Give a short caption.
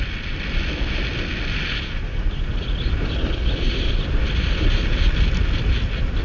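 Wind rushing over an action camera's microphone during a downhill ski run, with the hiss of skis sliding on packed snow swelling and fading through the turns.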